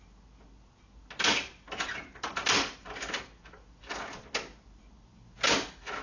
Door Open and Close, Lock
Closing, door, Flat, lock, locking, Metal, Opening, unlocking